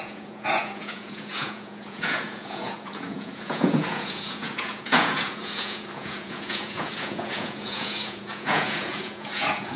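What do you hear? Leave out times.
Two bulldogs, a puppy and an adult, playing.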